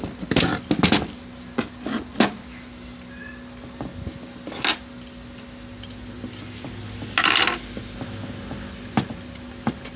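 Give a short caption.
Metal engine parts and hand tools clinking and knocking during reassembly of a chainsaw engine on a wooden workbench. About half a dozen separate sharp clinks are heard.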